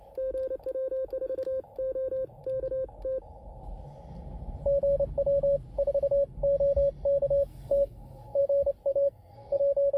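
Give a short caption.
Morse code contest signals received on an Elecraft K2 HF transceiver on the 20 m band: a single pitched tone keyed rapidly on and off in dots and dashes over a low hiss of band noise, with brief pauses between transmissions.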